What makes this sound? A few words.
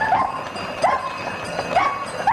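dog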